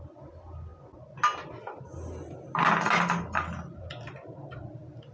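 Workbench handling noise: a few light clicks and a short metallic clatter about two and a half seconds in, as the soldering iron is lifted away and set down after soldering a joint.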